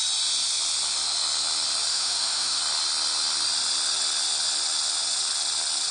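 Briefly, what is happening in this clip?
Align T-Rex radio-controlled helicopter spooling up.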